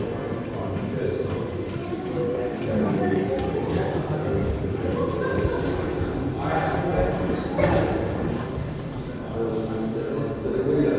Soundscapes > Indoors
Recording 2 of the interior of Lichfield cathedral using Roland binaural CS10_EMs and a Zoom H6 Studio.